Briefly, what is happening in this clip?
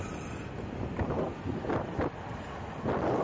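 Wind buffeting the microphone over the low rumble of electric skateboard wheels rolling on asphalt, with a few sharp knocks.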